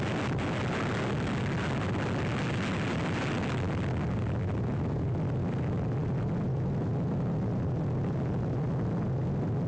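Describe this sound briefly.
Long, loud rumbling roar of a huge explosion, heaviest in the low end.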